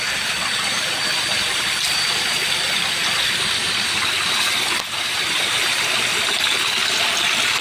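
Steady rush of running water, as of a stream or irrigation channel, with a single sharp click about four and a half seconds in.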